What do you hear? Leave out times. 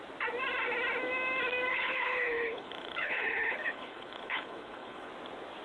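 Cat meowing.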